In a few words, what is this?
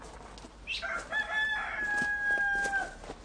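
rooster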